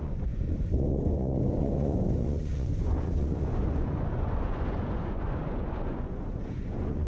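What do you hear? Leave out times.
Wind buffeting a GoPro Hero5 Black's microphone while skiing downhill at about 25–30 km/h: a loud, steady low rumble. The hiss of skis sliding on packed snow comes and goes over it.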